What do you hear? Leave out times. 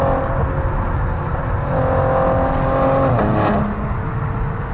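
Maserati Levante's V6 engine accelerating hard.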